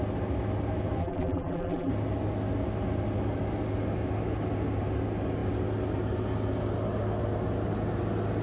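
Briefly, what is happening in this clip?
2018 Chevrolet Silverado 2500HD's L5P 6.6-litre Duramax V8 turbodiesel running steadily at raised revs during a parked forced regeneration of the diesel particulate filter. It is heard first from inside the cab.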